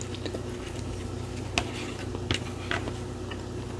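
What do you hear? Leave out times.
A person chewing and eating soft food (eggs and avocado) close to the microphone, with scattered short clicks and smacks from the mouth and the fork on a paper plate, over a steady low hum.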